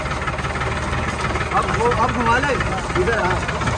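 Farm tractor's diesel engine running steadily while the tractor is driven, a low, even firing pulse throughout.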